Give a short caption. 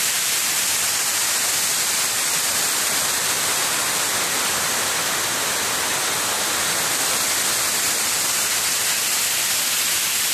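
Cascading waterfall rushing.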